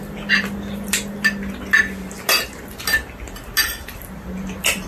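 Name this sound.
cutlery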